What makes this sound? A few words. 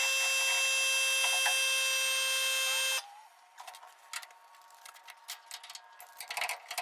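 impact wrench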